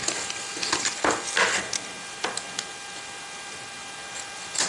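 Light clicks and rustles as double-sided tear-and-tape is pulled from its roll and pressed onto cardstock, then a sharp click and a short scrape near the end as scissors snip the tape.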